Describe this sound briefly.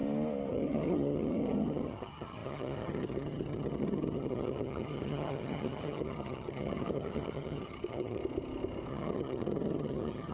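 KTM 300 TPI two-stroke dirt bike engine revving up and down on singletrack, the throttle rising and falling in quick swells, with rattling from the bike over the rough trail.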